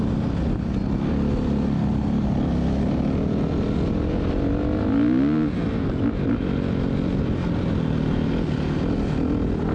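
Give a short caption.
Suzuki RM-Z450 motocross bike's single-cylinder four-stroke engine running hard while riding off-road, revving up and down, with wind buffeting the microphone.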